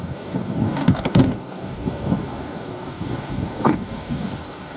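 Clicks and knocks from a car's seat and door being handled as someone climbs out of the back of the car. A quick cluster of sharp clicks comes about a second in and is the loudest part, with one more sharp click about three and a half seconds in.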